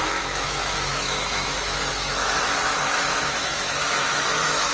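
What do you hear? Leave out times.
Reciprocating saw running and cutting through a staghorn fern's root mass and growing medium to split the plant in two.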